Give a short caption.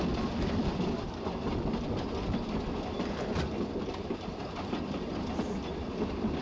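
Saxon IV K narrow-gauge steam locomotive 99 516 running along the line, heard from on board: a steady rumble with its wheels clicking over the rail joints.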